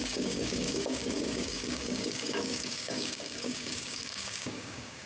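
Freshly sliced onions sizzling in hot oil at the start of browning, stirred with a wooden spatula that scrapes and knocks against an aluminium pot in irregular strokes. The stirring eases off near the end.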